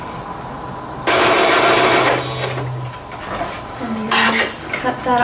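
Singer electric sewing machine running in one short burst of about a second, stitching a fabric seam, with its motor hum trailing on a little longer.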